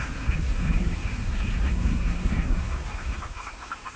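Male lion panting, a low rapid breathing that stops about three and a half seconds in. A bird calls over it in a string of short chirps, about four a second, ending in a quick run of calls.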